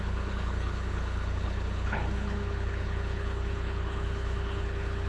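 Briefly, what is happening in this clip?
Skid steer engine running steadily.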